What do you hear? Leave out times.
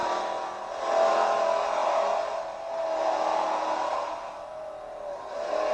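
Modified tractor-pulling tractor engine running hard under load during a pull, its pitch wavering and its loudness swelling and easing several times.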